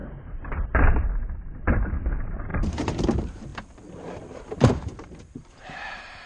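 Irregular knocks and thumps against the metal hull of a small fishing boat as someone scrambles at the side, the loudest about a second in and a sharp knock about four and a half seconds in.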